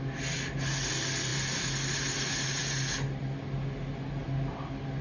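Juggerknot V2 dual-coil RTA being drawn on for about three seconds: a steady airy hiss of air pulled through its top airflow, which is set half open and restrictive. The hiss starts with a brief break and cuts off suddenly.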